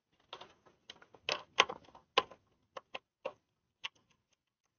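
Light, irregular plastic clicks and taps from handling the small removable jerry can and tools on a 1/12 scale RC scale jeep, stopping about four seconds in.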